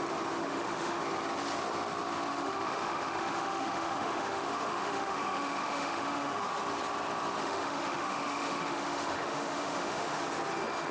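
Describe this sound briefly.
Speedboat's large outboard motor running steadily at speed, with the rush of water and wind on the microphone.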